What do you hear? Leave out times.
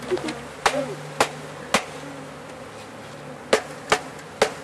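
A wooden, screened bee package being knocked hard over a hive to shake the last bees out.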